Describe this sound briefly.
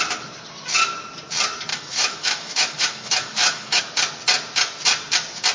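Gym leg machine worked on its full weight stack in rapid short reps.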